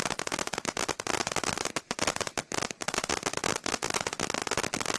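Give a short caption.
Night Cat ground fountain firework, first with a faint hiss of spraying sparks.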